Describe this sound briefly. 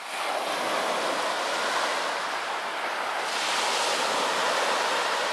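Small waves breaking and washing up the shore in a steady surf hiss.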